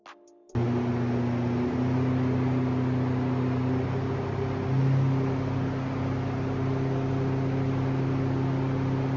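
Vauxhall Astra Coupe's turbocharged 2.0-litre four-cylinder Z20LET engine running at a steady speed on a rolling-road dyno, driving the rollers, over the rush of the dyno's cooling fans. It starts suddenly about a second in and then holds an even pitch and level without revving up or down.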